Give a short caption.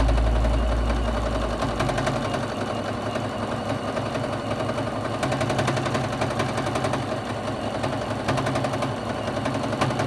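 Juki HZL-F600 domestic sewing machine stitching continuously during free-motion quilting.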